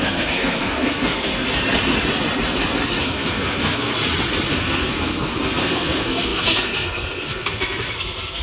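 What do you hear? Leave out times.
Freight train of autorack cars rolling past.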